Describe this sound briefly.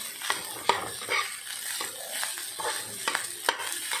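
Spice paste and rice sizzling in a frying pan while a metal spoon stirs them, with frequent sharp clicks and scrapes of the spoon against the pan.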